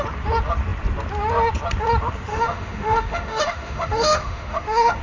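Geese honking: a steady run of short honks, about two a second, from one or more birds.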